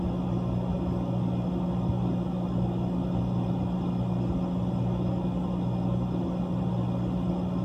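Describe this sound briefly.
Whirlpool ice machine's refrigeration compressor running, a steady low hum that does not change.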